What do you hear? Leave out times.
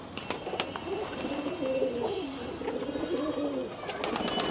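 Domestic pigeons cooing over and over, several birds overlapping, in a flock feeding on the ground.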